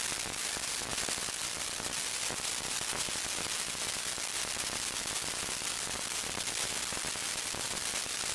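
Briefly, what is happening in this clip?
A steady hiss with faint crackling all through.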